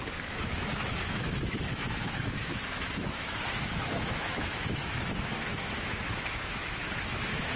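Blizzard wind buffeting the camera microphone: a steady rushing noise with a heavy, uneven low rumble.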